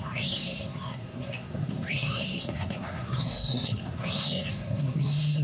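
Small birds chirping: short, high, sliding chirps about once a second.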